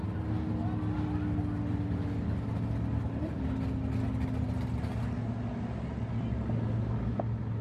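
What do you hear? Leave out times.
Several muscle-car engines idle and rumble loudly.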